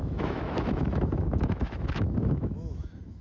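Wind buffeting a phone's microphone: a loud, rough, deep rumble with irregular crackling spikes for about three seconds, drowning out the surroundings, then easing off near the end.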